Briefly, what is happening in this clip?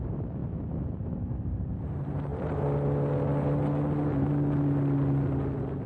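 A motorcycle engine running at steady revs over low wind rumble.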